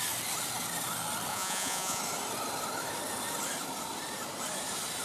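Electric 1/10-scale Kyosho Fazer Mk2 RC touring cars racing, their motors giving a faint whine that rises and falls with the throttle over a steady background hiss.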